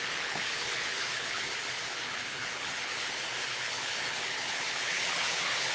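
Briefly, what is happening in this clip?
O-gauge model train led by a Williams EMD GP9 locomotive running on track.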